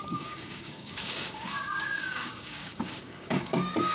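Lumps of dry road cement crumbled by hand, a soft gritty trickle with about three sharp crunches a little before the end as clumps break. Faint high drawn-out calls sound in the background.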